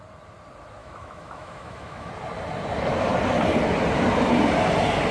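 Rodalies electric commuter train approaching and passing close at speed. Its wheel and rail noise swells over the first three seconds, then holds loud and steady as the carriages go by, with a faint whine running through it.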